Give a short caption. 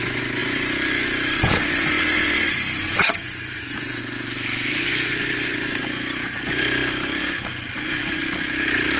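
Yamaha TTR125 dirt bike's small single-cylinder four-stroke engine running on the trail, revving up and easing off again and again. A few sharp knocks cut through.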